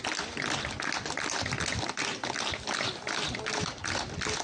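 A fast, irregular run of light clicks and taps, several a second.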